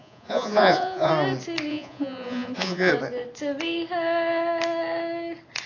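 A solo voice singing without accompaniment: a few short phrases and then one long held note, with several sharp clicks in between.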